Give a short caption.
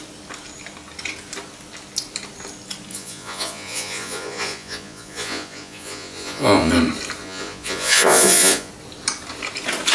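Eating sounds: a metal fork and knife clicking and scraping now and then on a wooden cutting board, between close-miked chewing of Nutella-covered waffles.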